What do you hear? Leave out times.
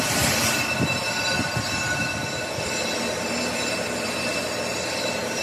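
Metal machining noise: a steady metallic whine of several high tones over a rough grinding rattle.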